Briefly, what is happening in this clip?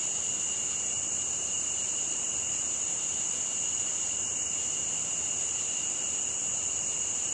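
Steady high-pitched insect chorus, an even chirring at two high pitches that never breaks or changes.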